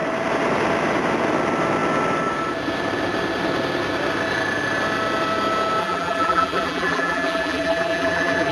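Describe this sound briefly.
Helicopter in flight, heard from inside the cabin: a steady engine whine over loud rotor and air noise.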